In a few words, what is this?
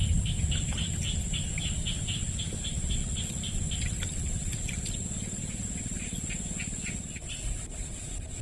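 insect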